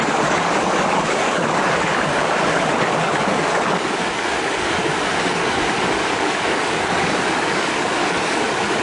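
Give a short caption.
Steady rushing of a flowing stream over rocks, changing abruptly in level and tone a few times as clips are cut together.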